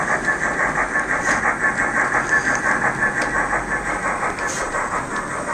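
OO gauge model trains running on the layout: a steady mechanical running sound that pulses about four times a second.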